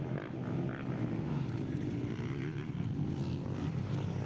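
Motocross dirt bike engines running hard on the track, their pitch rising and falling as the riders work the throttle over the jumps.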